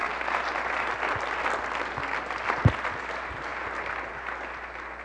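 Audience applauding, the clapping fading away toward the end, with a single low thump about three seconds in.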